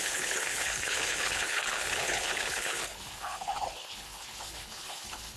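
Raw chicken pieces sizzling loudly in hot oil in a kadai as they are stirred with a wooden spoon, at the start of frying the meat. About two and a half seconds in, the sizzle drops to a quieter, steadier frying.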